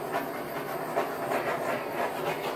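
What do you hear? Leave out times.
Small handheld butane torch hissing steadily as its flame is passed over wet acrylic pour paint to pop the air bubbles.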